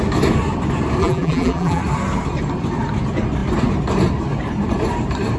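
Narrow-gauge wooden passenger carriages rolling slowly past on the track while being shunted, a steady rumble of wheels on rail with irregular clicks and knocks.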